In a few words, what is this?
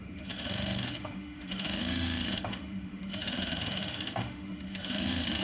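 sewing machine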